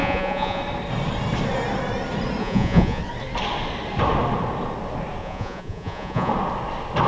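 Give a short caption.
A handball rally on a four-wall court: the rubber ball smacking players' hands and the walls.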